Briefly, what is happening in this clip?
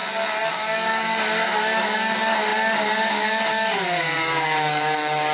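Two-stroke chainsaw running at high revs.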